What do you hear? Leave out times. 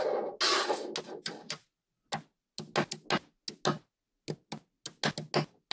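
Small magnetic balls clicking as they snap together one by one, in quick irregular clicks.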